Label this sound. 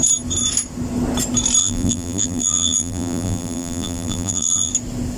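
metal tools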